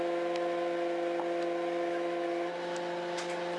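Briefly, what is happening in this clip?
A roadheader (tunnelling machine) running with a steady mechanical hum of several fixed tones.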